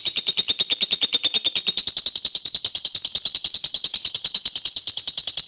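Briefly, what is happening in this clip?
Lovebird singing a long, unbroken 'ngekek'.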